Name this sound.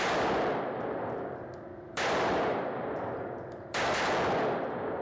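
pistol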